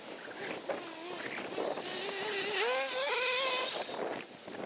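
Off-road RC buggy running on a dirt track, its motor pitch rising and falling with the throttle and loudest about three seconds in.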